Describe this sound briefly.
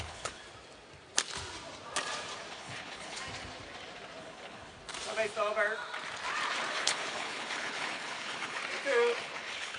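Sharp knocks of racket and shuttle and a player hitting the court floor as a badminton rally ends.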